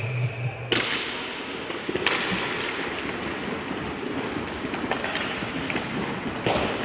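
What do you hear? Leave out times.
Ice hockey play in a rink.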